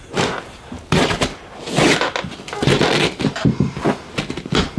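Irregular rustling, scraping and tearing of a recliner's cloth upholstery and foam padding being pulled and cut away by hand, with a few sharp clicks.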